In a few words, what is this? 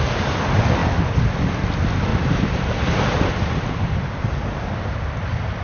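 wind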